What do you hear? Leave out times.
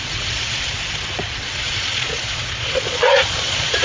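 Onions, mushrooms and root vegetables sizzling in oil in a cast-iron Dutch oven.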